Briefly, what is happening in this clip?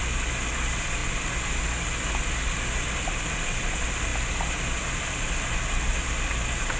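Steady sizzling hiss of buffalo-wing sauce cooking in a pan on the stove, with a few faint clicks.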